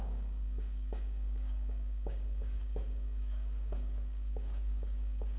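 Marker pen writing on a whiteboard: a string of short, irregular strokes and taps of the tip on the board, over a steady low hum.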